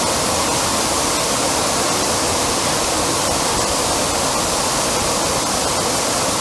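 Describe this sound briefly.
Plaza fountain with dozens of vertical water jets and a tall centre jet, the water falling back into the basin in a steady, even rush of splashing.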